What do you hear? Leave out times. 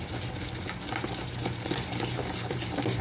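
A wire whisk stirring thick flour-and-water pancake batter in a plastic tub.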